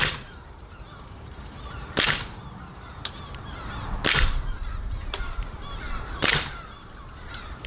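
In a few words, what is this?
airsoft pistol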